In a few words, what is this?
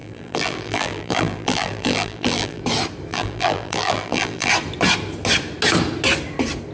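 spatula scraping pan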